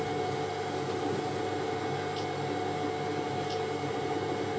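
Biqu B1 3D printer's cooling fans running while it idles: a steady hum with a few steady tones over it. The noise comes mostly from the really noisy fan built into the base, presumably the power supply's, which stays on even at idle.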